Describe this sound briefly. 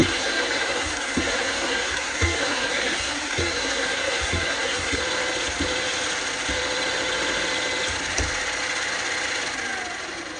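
Benchtop mill's motor running steadily while a drill bit is pecked into metal parts.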